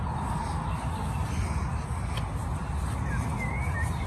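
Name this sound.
bird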